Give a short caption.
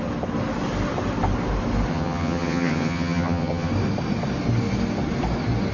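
Docked car ferries' engines running, a steady low hum with a faint held tone, while wind gusts buffet the microphone.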